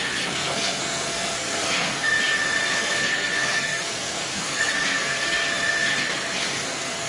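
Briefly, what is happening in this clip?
Woodworking panel machinery running with its dust extraction: a loud steady hiss of rushing air.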